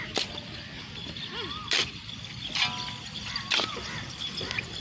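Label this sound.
shovel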